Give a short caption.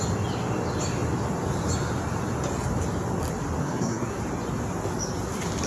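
Honeybees humming steadily around a crowded nuc hive, with a few faint bird chirps scattered through.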